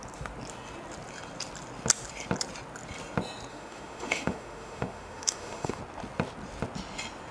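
Eating by hand: fingers mixing and scooping rice and curry on a plate, along with chewing, heard as irregular sharp wet clicks and smacks over a steady hiss.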